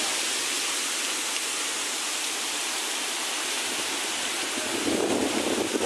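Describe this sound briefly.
Heavy rain pouring steadily in a windstorm.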